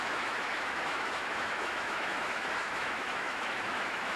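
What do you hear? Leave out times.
Audience applauding in a long, steady round, welcoming a speaker to the podium.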